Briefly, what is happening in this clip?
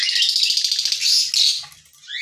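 Lovebirds calling: a long run of rapid, high-pitched squawking calls.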